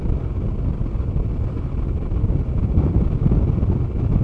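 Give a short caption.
Honda NC 750X motorcycle under way: a steady low rumble of its parallel-twin engine blended with wind and road noise on the bike's camera microphone.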